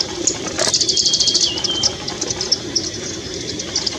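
Yellow-throated fulvetta calling: a quick run of high, thin chips in the first two seconds, then more scattered chips.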